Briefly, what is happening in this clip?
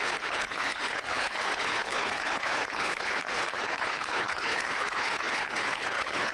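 Sustained audience applause, many hands clapping steadily after an orchestra performance, with voices calling out here and there through it.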